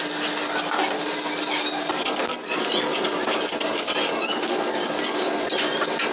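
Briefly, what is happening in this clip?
Scallops sizzling and bubbling in their half-shells with scallion oil over a charcoal grill: a steady hiss with scattered small crackles and pops.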